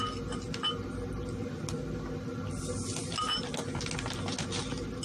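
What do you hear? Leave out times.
Metal spoon clinking against a ceramic bowl: a few light ringing clinks.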